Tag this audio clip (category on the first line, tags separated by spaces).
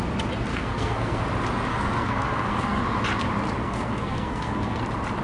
Soundscapes > Urban
sidewalk chatting city soundscape traffic street field-recording people walking ambience pedestrian